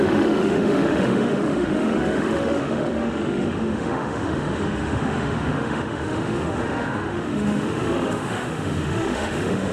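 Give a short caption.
A pack of BriSCA F1 stock cars racing, their V8 engines running loud and continuous.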